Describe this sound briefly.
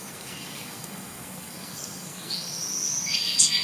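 Small birds chirping.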